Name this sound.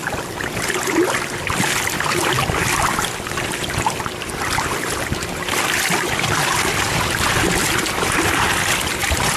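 oars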